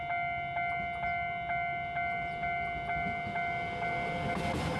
Mingde St., 花壇鄉 - in the railroad crossing
in the railroad crossing, Bird call, Traffic sound, The train passes by
Zoom H2n MS+ XY